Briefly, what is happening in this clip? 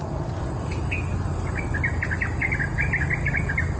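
Steady high-pitched drone of insects, crickets or cicadas, over a low rumble.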